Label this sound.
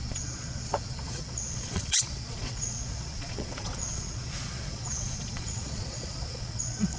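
insects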